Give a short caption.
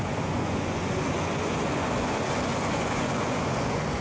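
Steady road-traffic noise.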